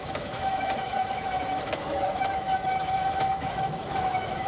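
Narrow-gauge industrial train rolling slowly past, with a steady high whine held throughout, occasional sharp clicks from the wheels on the track, and a low rumble underneath.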